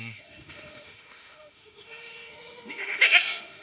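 A farm animal bleats once, loudly, with a wavering pitch, about three seconds in, over faint low background sounds.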